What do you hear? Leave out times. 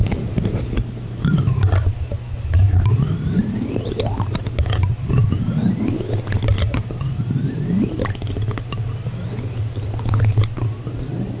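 Clear plastic spoon rubbed, scraped and tapped on a foam microphone cover close to the mic: a run of crisp clicks and scratchy sliding strokes, some sweeping up or down in pitch.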